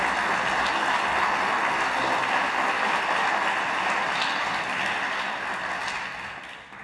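Concert-hall audience applauding as a performer walks on stage: steady massed clapping that dies away near the end.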